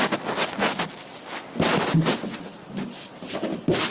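Irregular bumps and rustling from a hand-held camera being jostled and rubbed while its holder moves in a swinging hammock. The loudest burst comes about two seconds in.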